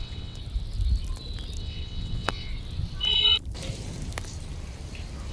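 Outdoor ambience: wind rumbling on the microphone with scattered light clicks, and a short high bird call about three seconds in that ends abruptly.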